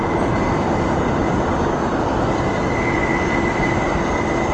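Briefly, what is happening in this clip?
Departing R188 subway train on an elevated steel structure: steady running rumble as it pulls away, with a thin, steady high-pitched squeal over it.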